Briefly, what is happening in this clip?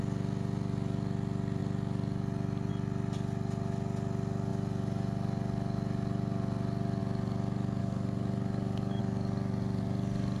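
Small gas lawnmower engine on a robot mower deck running steadily at a constant speed.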